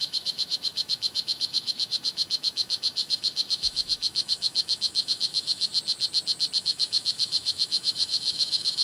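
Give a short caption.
Blue jeans poison dart frog (Oophaga pumilio) calling.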